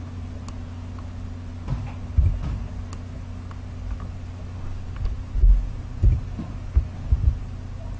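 Steady low electrical hum with a few scattered dull thumps and faint clicks from a computer keyboard and mouse in use on the desk; the loudest thump comes a little past halfway.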